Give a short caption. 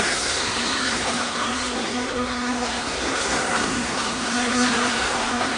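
Small electric RC jet boats (Pro Boat Jet Jam 12-inch pool racers, brushed motors) running on the water: a steady motor whine over the hiss of churned water and spray.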